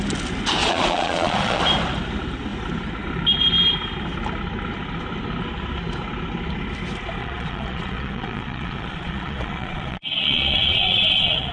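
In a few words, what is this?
cast net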